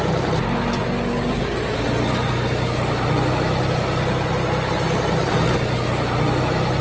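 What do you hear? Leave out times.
Komatsu crawler bulldozer's diesel engine running steadily.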